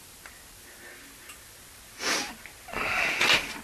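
Mostly quiet, with a short, sharp breath heard close to the microphone about halfway through. Near the end there is faint rustling that ends in a click.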